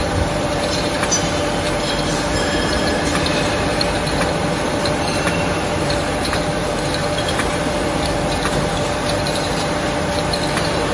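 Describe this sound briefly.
Aluminium tube latexing and packaging machine running: a steady mechanical hum from its motors and blower.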